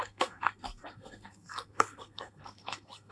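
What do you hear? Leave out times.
Close-miked eating of pork curry and rice: continuous wet chewing with sharp, crunchy bites.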